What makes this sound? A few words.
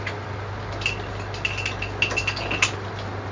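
clinking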